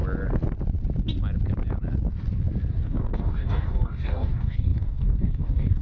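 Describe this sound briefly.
Wind buffeting the microphone as a steady low rumble, with people talking in the background.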